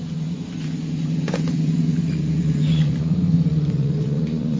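A vehicle engine running with a steady low hum that swells from about a second in and stays loud to the end. A single sharp click comes about one and a half seconds in.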